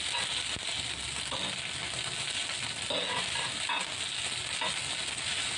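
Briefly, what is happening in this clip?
Fried rice sizzling in a cast-iron pan while a metal spoon stirs and scrapes it, with frequent clinks of the spoon against the pan and a couple of sharper knocks.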